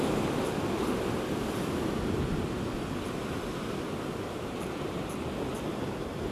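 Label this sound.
surf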